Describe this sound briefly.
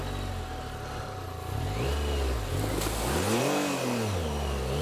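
Triumph Explorer XCa motorcycle's three-cylinder engine riding along a rough trail.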